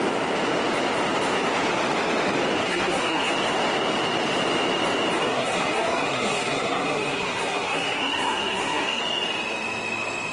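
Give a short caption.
Subway trains in an underground station.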